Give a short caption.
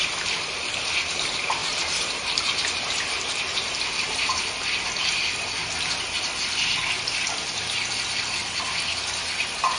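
Tap water running steadily into a bath, a constant hiss.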